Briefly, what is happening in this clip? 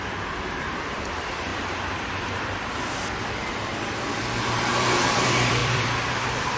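Road traffic on a busy multi-lane city street.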